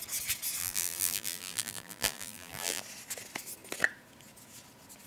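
Lightweight plastic SKKN by Kim exfoliator jar handled in the hands: a run of small clicks and scrapes as the jar and its lid are turned and tapped, with a sharper click about four seconds in. The light, cheap plastic can be heard in the clicks.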